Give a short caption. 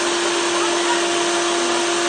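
1977 Hoover Celebrity Deluxe S3001 canister vacuum cleaner running steadily: a rushing hum with a steady motor whine.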